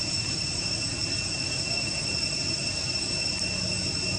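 Steady insect drone, two thin unchanging high tones, over a low steady rumble of background noise.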